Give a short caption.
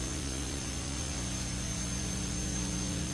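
Steady electrical hum with a stack of overtones, over a constant hiss and a thin high whine. This is the background noise of a silent-film transfer, with no soundtrack of its own.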